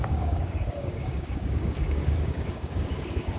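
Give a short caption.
Traffic on a nearby city street, with wind rumbling on the microphone.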